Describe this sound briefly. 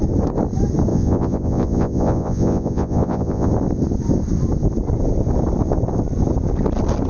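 Strong storm wind buffeting the microphone: a loud, steady low rumble that flutters rapidly with the gusts.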